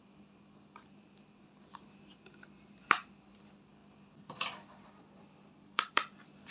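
Scattered clicks and taps of makeup palettes and their cardboard packaging being handled, with a sharp click about three seconds in, a knock a little later, and two quick clicks close together near the end.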